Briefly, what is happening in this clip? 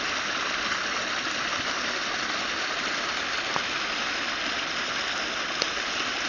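Steady rushing of water flowing along a small stream channel.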